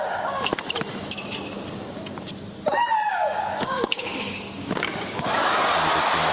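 Tennis rally: racket strikes on the ball, with a long shriek from a player on two of the shots, falling in pitch each time. Crowd applause and cheering break out about five seconds in as the point ends.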